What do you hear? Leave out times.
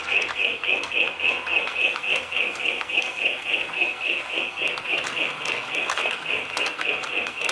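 Lionel Little Lines battery-powered toy train running along its plastic track.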